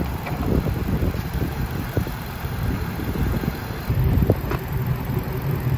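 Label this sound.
car engine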